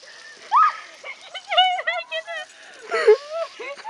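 People's voices talking, the words not made out.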